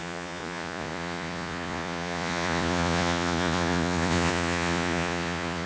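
Waves of a choppy Black Sea breaking and washing on the shore, swelling to their loudest about three to four seconds in and then easing off.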